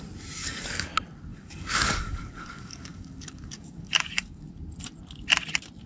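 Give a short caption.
Scattered handling noise: clothing rustling, scraping and a few sharp clicks while an angler handles a freshly caught rainbow trout and his gear on the ice.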